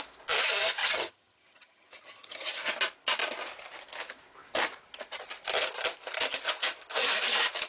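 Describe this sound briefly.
Styrofoam packaging rubbing and scraping in several bursts as a case trimmer is worked out of its foam insert.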